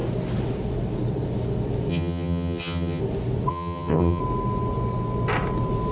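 A sharp click, then about a second later an acoustic sound-level calibrator starts its steady pure 1,000 Hz reference tone, used for field-calibrating a noise dosimeter. A knock from handling the calibrator comes just after the tone starts, over a low steady hum.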